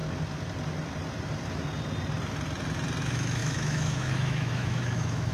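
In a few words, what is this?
excavator engine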